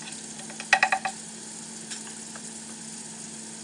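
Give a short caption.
Potatoes and mushrooms frying in oil in two pans, a quiet sizzle over a steady low hum.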